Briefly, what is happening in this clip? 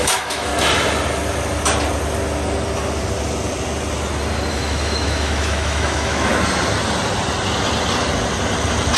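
Outdoor steel yard noise.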